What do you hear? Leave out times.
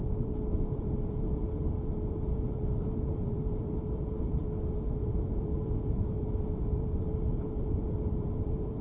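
Cabin sound of a Class 444 Siemens Desiro electric train pulling slowly away: a steady electrical hum at one pitch over the low rumble of the running gear.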